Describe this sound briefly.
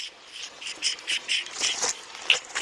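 Pug puppy moving about on a hardwood floor, making a run of short, irregular, hissy snuffles and scuffs, many quick bursts with gaps between them.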